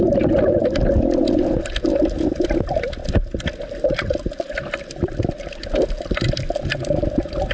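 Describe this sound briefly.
Muffled water rushing and gurgling around a camera held underwater, rising and falling in irregular surges.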